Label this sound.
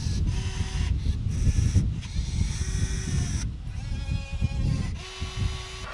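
RC excavator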